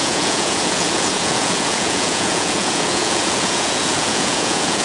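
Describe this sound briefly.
Steady rushing of water pouring over a spillway into a pool.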